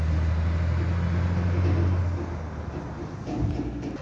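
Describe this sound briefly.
Heavy diesel trucks going by.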